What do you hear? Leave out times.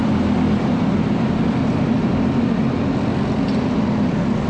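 A pack of box stock racing karts' small engines running together on a dirt oval, a steady, unbroken drone.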